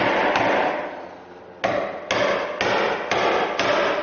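A wood chisel being struck eight times, about two blows a second, with a pause of about a second after the first two, chopping a tenon's shoulder down to its scribed knife line.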